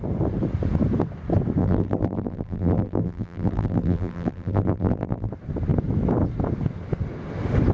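Wind buffeting a handheld camera's microphone: a rough, gusting rumble that keeps rising and falling in loudness.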